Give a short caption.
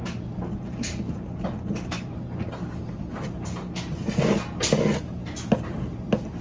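A plastic trim-removal tool scraping and clicking against the painted liftgate as leftover emblem adhesive is worked off in short strokes.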